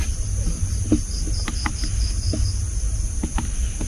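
Crickets and other night insects trilling steadily and high-pitched, with one cricket chirping in quick pulses during the first second. Scattered faint clicks and a low rumble run underneath.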